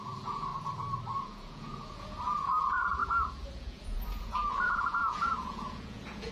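Zebra dove (local perkutut) singing: rolling, warbled cooing phrases repeated about every two seconds.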